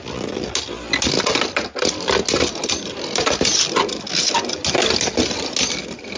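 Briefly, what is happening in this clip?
Two Beyblade Burst spinning tops, Glyph Dragon and Zone Luminor, battling in a plastic stadium: a rapid, irregular clatter of clicks and knocks as they strike each other and the stadium walls.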